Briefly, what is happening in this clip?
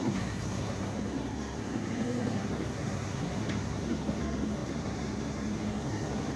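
Ford 555 backhoe loader's diesel engine running steadily as the backhoe arm is worked.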